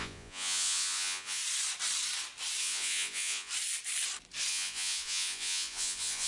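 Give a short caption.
Hand-abrading a hardened steel Bowie knife blade clamped on a board in a vise, rubbing it to clean and brighten the steel. Two long strokes squeal on the steel.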